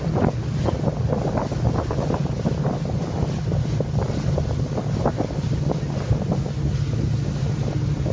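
Wakeboard boat under way: a steady low engine hum, with wind buffeting the microphone in irregular gusts.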